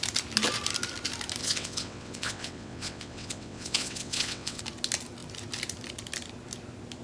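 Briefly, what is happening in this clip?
Small plastic bags of diamond-painting drills crinkling and rustling as they are handled.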